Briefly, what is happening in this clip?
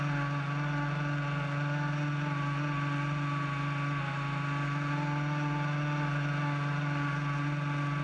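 The RC boat's twin brushed electric motors running at speed: a steady whine with water rushing past the hull.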